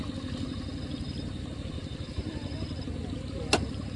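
Single-cylinder diesel tractor engine idling steadily with an even, rapid low pulsing. A sharp click cuts through it near the end.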